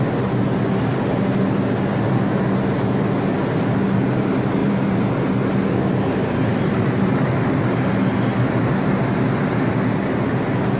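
New York City subway 4 train running through an underground station: a steady rumble of wheels on rail with a constant low hum.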